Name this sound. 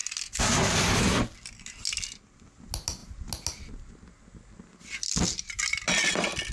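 spray paint can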